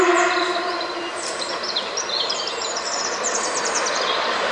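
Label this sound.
steam locomotive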